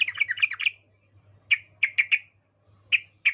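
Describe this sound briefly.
Female yellow-vented bulbul (trucukan) calling.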